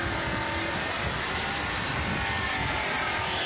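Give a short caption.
Burnout car's engine held at high revs, its pitch rising and falling over and over as the throttle is worked, with the rear tyres spinning against the asphalt in a continuous burnout.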